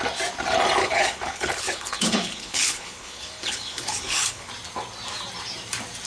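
A dog vocalising a few short times in the first half, the loudest about one and a half seconds in; after that it goes quieter, with only faint clicks.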